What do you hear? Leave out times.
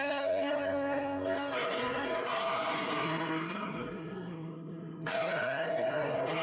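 Church bells ringing in two runs of about half a dozen quick strokes.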